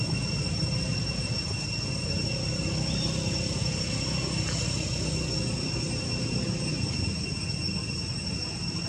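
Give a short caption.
Steady outdoor background: a continuous low rumble with a steady high-pitched whine held over it.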